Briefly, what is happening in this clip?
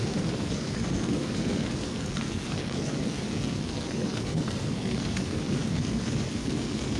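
Thunder rumbling over steady rain.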